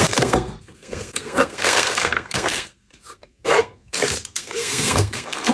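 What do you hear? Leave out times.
Packages being unboxed and handled: a cardboard box set down with a thunk, several runs of packaging rustling and tearing, and many sharp taps and clicks from plastic cases and products being handled.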